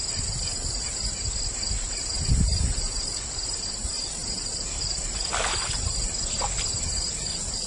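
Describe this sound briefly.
Crickets chirring steadily in a high, pulsing drone.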